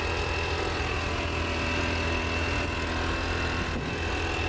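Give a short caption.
A steady mechanical drone with a constant high whine, running evenly throughout, over a low rumble of wind on the microphone.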